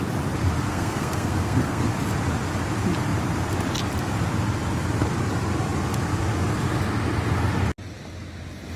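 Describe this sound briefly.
Steady low rumbling outdoor background noise.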